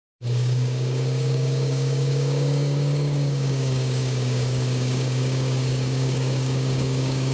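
Outboard motor running steadily at cruising speed: an even drone with water and wind hiss under it. Its pitch drops slightly about three and a half seconds in.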